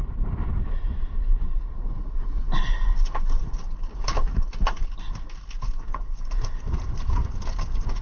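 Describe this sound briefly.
Small fishing boat under way at sea: a steady engine rumble and wind on the microphone, broken by many sharp knocks and splashes as the hull slaps through the waves.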